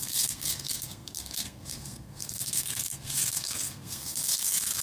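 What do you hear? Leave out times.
A steam iron scrubbed back and forth over parchment paper on denim, pressing a transfer onto the jeans: an irregular, scratchy rustling of the soleplate sliding on paper.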